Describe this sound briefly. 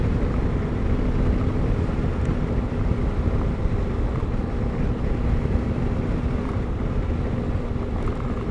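A CFMOTO 450MT's parallel-twin engine running steadily under way on a dirt track, over a dense low rumble.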